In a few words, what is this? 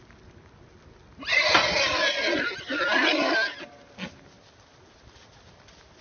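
horse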